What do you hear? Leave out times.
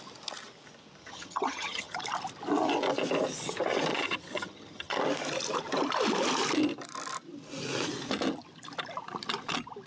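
Close rubbing and scraping in irregular strokes: fishing tackle being handled right against the phone's microphone.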